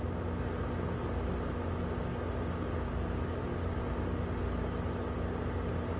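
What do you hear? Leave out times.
Steady low background rumble with a constant low hum, unchanging throughout, with no rise or fall.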